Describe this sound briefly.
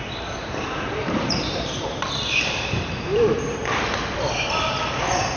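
Badminton rally in a large, echoing sports hall.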